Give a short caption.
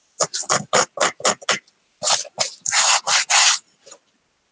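A pointed metal pick scraping leftover pattern paper off a wood-burned wood round. It goes in quick, short scratching strokes.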